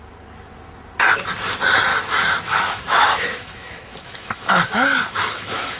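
A person's heavy panting breaths and gasps, starting suddenly about a second in and coming in quick succession, with a short wavering moan about four and a half seconds in.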